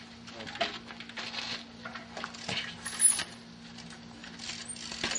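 Trials bike hopping and landing on boulders: a series of knocks and metallic clinks as the tyres and frame strike the rock, loudest about three seconds in and again near the end. Brief high squeaks come with those two loudest landings.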